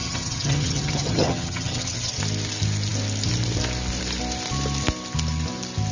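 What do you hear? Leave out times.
Sliced onions sizzling in hot cooking oil in a pot.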